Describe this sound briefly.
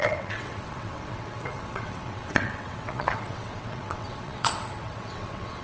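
Glass spice jars and a spoon clinking as seasonings are opened and scooped out: a handful of separate sharp clinks.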